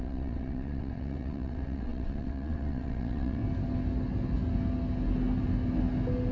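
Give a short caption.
Airbus A321's IAE V2500 turbofan engines at takeoff thrust, heard from inside the cabin, with the low rumble of the takeoff roll.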